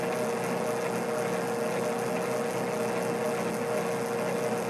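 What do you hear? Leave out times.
Small metal lathe running at a steady speed: a constant motor hum with a steady whine, while the cutter is brought in for a light scratch pass to zero it.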